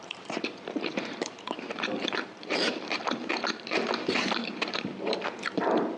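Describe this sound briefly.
Someone chewing and slurping chicken chow mein noodles.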